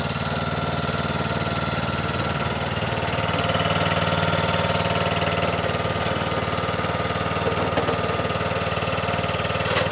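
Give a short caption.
Iseki KVR70 cultivator's single-cylinder petrol engine (Iseki FE-170G) running steadily just after starting, with a few sharp clicks and clunks as its controls are worked.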